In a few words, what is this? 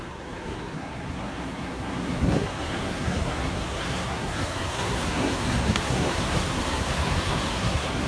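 ocean waves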